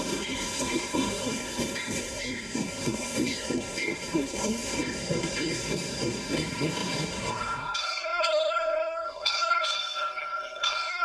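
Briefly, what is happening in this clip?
Steam locomotive chuffing in a pulsing rhythm.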